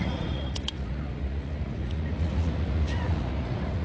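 Steady low rumble of outdoor city ambience, with a couple of brief clicks and faint voices.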